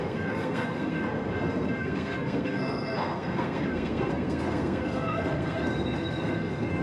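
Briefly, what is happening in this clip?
Freight train cars rolling past at low speed, wheels clacking over rail joints, with a thin steady high squeal running over the rolling noise.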